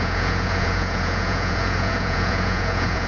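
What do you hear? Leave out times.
Powertrac Euro 60 tractor's diesel engine running steadily at about 1000 rpm under load, driving a rice mill through its PTO shaft, with the mill's machinery running along with it in a steady whir.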